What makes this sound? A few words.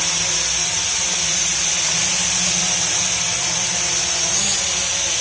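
drone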